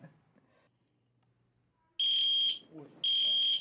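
Fire alarm sounding in loud pulses of a single high tone, about half a second on and half a second off, starting about two seconds in; the alarm has been pulled to make the group leave.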